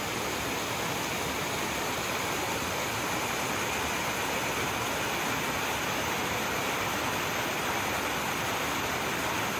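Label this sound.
rushing water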